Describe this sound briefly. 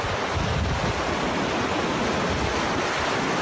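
Ocean surf: waves breaking and washing up a beach in a steady rush.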